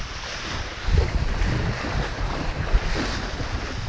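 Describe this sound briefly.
Wind buffeting the microphone over the rush and slap of water under a kiteboard riding across choppy water, in a steady loud noise with frequent irregular thumps.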